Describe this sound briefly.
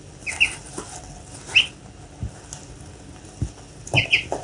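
Ducklings peeping softly in short groups of two or three high peeps, with a few faint taps and paper rustles as they peck crumbled feed off a newspaper.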